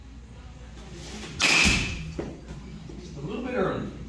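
Bat hitting a pitched softball: one sharp crack about one and a half seconds in that trails off over half a second. A lighter knock follows just under a second later.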